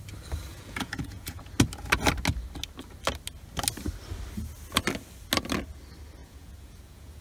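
Hard plastic clicks, scrapes and knocks as a Vodool Bluetooth FM transmitter car charger is pushed into a car's cigarette lighter socket and handled. The clicks come in uneven clusters and stop about six seconds in.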